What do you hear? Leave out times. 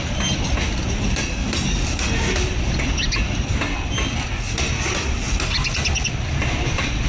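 Freight cars of a long train rolling past at a steady speed: a continuous low rumble of wheels on rail with a constant stream of clicks from wheels crossing rail joints.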